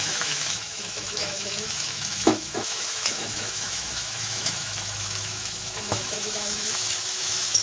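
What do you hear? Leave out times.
Green chillies, peas and chopped tomatoes sizzling in hot oil in a kadhai as a steel spoon stirs them. A few sharp clinks of the spoon against the pan come through the hiss.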